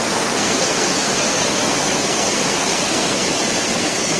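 Water of a swollen river pouring across and over the edge of a low concrete causeway: a steady, even rush of flowing water.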